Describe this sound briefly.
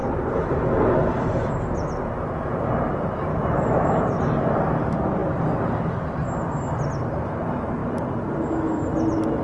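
Airbus A330-300 airliner with GE CF6-80E1 turbofans passing low overhead on final approach with its gear down.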